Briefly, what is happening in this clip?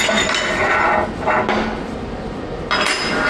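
Steel parts and a bar clamp clanking and scraping on a steel welding table as square steel tubing is set up and clamped.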